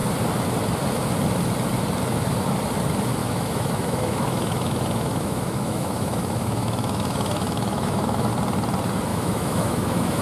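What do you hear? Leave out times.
Outrigger fishing boat's engine running steadily, mixed with the wash of surf and wind.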